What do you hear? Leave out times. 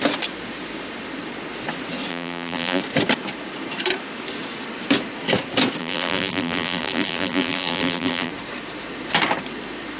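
Irregular clinks and clatters of hard objects being handled, in clusters of quick knocks, over a steady background hiss.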